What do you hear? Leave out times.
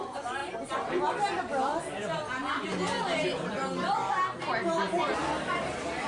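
Overlapping chatter of many voices in a busy restaurant, no single speaker standing out.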